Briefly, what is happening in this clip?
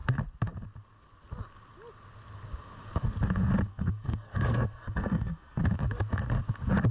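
Ocean surf surging up over rocks and foaming around the camera, with spray hitting the microphone in loud rumbling, crackling gusts.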